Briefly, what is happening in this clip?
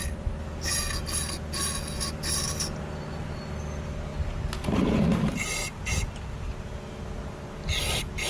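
Aerosol carburetor cleaner sprayed in repeated hissing bursts through a red straw into the passages and emulsion tube of a Kohler XT675 mower engine's carburetor, blowing out the dirt.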